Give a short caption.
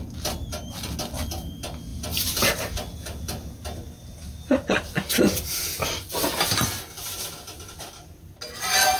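Kitchen handling sounds: a metal spatula scraping and clinking against a pan and plates as a cooked flatbread is moved.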